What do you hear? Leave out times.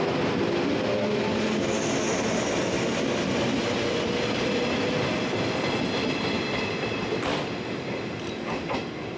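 Yellow electric multiple-unit train pulling away and running off into the distance, its rumble fading steadily.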